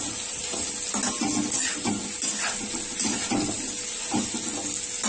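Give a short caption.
Metal spatula stirring stuffed okra in a kadhai, scraping and clicking against the pan over a steady sizzle of hot oil.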